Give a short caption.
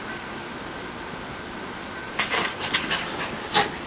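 Small dog snorting in short, sharp huffs.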